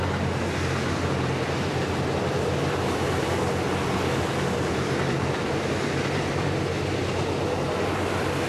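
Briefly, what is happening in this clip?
JR West 87 series Twilight Express Mizukaze sleeper train passing: a steady low hum from its diesel generator engines mixed with wheel-on-rail noise.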